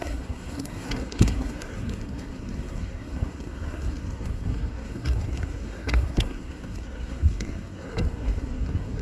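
Bicycle being ridden along a tarmac road: the tyres roll with a low rumble while the bike rattles, with a few sharp clicks and knocks from the frame and fittings.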